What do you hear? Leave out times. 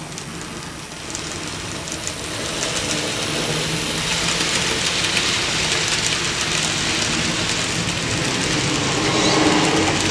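Kato N-scale model train rolling past.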